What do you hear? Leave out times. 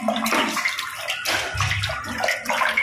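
Raw mutton pieces being mixed by hand in water inside an aluminium pressure cooker, with irregular wet splashing and squelching.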